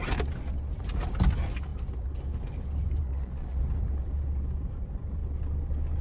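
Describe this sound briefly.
Cabin noise of a vehicle driving over a rough dirt track: a steady low rumble of engine and tyres, with light jingling and rattling of loose things inside the cabin.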